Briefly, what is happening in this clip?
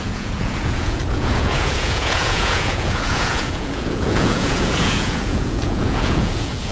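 Wind buffeting the camera microphone in a steady low rumble.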